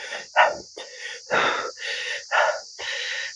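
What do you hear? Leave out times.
A person breathing hard and fast through the mouth, a run of short hissing breaths.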